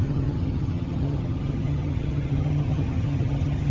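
City street traffic: a car engine running steadily as cars pass.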